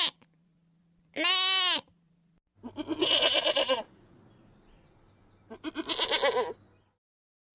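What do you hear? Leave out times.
Plains zebra calling.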